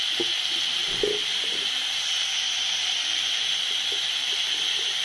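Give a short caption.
Steady sizzling hiss of cut vegetables frying in hot ghee in an iron wok on a gas stove.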